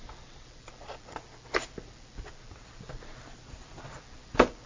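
A cardboard trading-card hobby box being handled and opened by hand: light taps and rustles of cardboard, with a sharper knock about two seconds in, another past four and a half seconds, and a dull thump near the end.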